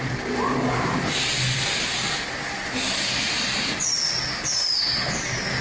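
Robotic bag palletizer at work over a low machine hum, with two hisses of released compressed air about one and a half and three seconds in. Near the end come three short, high squeaks that fall in pitch.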